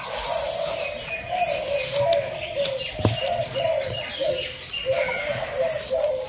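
Hand rubbing and mixing dry wheat flour with spinach paste in an aluminium kadai, a soft dry rustle, with a single sharp click a little past two and a half seconds in. Behind it a bird keeps cooing in short, low repeated notes.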